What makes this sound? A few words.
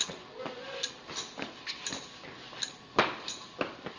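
snap hooks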